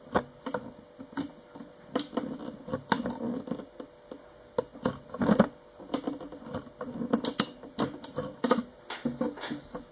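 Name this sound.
tripod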